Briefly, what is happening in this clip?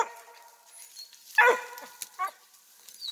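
Hunting dog barking treed at the base of a tree: short chop barks, singly and in quick runs of three or four, with pauses between. This is the tree bark that signals game up the tree.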